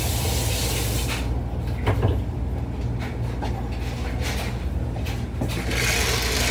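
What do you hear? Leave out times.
Kitchen tap running as the lid of a popcorn jar is rinsed under it.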